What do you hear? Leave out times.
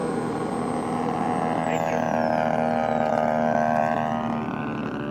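DLE 55 single-cylinder two-stroke petrol engine of a large-scale radio-controlled Tiger Moth biplane running in flight.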